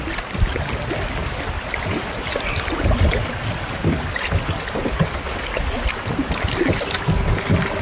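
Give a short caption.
Kayak paddling: the paddle blades dipping and splashing in the water with water trickling off them, over a low wind rumble on the microphone.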